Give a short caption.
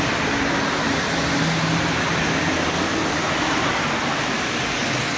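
Road traffic noise: cars passing on a street.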